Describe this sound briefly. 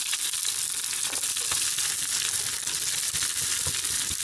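Eggs frying in hot oil in a frying pan, a steady sizzle.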